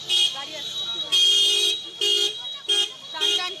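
Vehicle horns honking in street traffic: about five steady-pitched blasts, most short and one lasting about half a second.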